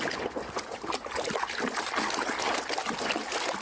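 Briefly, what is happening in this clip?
Muddy, soapy water sloshing and splashing in a plastic basin as a toy helicopter is dunked and scrubbed by hand, with a constant patter of many small splashes.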